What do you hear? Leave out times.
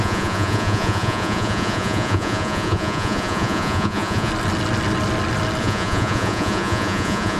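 Tractor engine running at a steady speed, with an even drone that does not change.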